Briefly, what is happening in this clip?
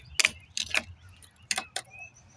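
Tech Deck fingerboard clacking on a hard tabletop as flip tricks are popped and landed: about a dozen sharp, irregular clicks and knocks of the board's tail and wheels.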